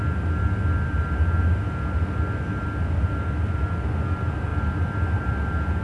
Boulevard Armand Duportal, Toulouse, France - Onde Stationnaire
Onde Stationnaire crée par le Local d'alimentation électrique du bâtiment
Une onde stationnaire est le phénomène résultant de la propagation simultanée dans des sens opposés de plusieurs ondes de même fréquence et de même amplitude, dans le même milieu physique, qui forme une figure dont certains éléments sont fixes dans le temps. Au lieu d'y voir une onde qui se propage, on constate une vibration stationnaire mais d'intensité différente, en chaque point observé. Les points fixes caractéristiques sont appelés des nœuds de pression.
Occitanie, France métropolitaine, France